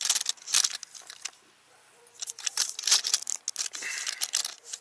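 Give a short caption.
Camera handling noise: a run of scrapes, clicks and rustles as the camera is moved and reset under the car.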